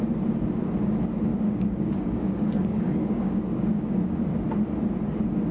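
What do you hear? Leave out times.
Steady drone inside the cabin of an Airbus A319-112, its CFM56 turbofan engines at idle thrust while the airliner taxis, with a few faint ticks and rattles early on.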